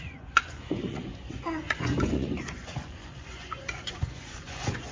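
A plastic spoon stirring chopped spinach and ground spices in a plastic bowl: soft scrapes and scattered light clicks, the sharpest about half a second in. A voice is faintly heard in the background around the middle.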